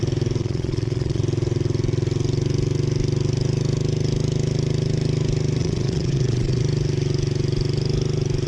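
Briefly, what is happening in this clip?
Small motorcycle engine running steadily at low road speed close by, an even low drone that does not change.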